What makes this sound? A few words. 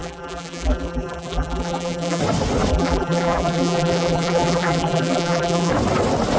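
boat wake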